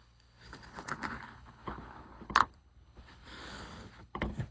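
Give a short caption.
Green kinetic sand being pressed, scraped and crumbled by hand in short irregular bursts of soft crackling, mixed with light clicks of steel shape cutters.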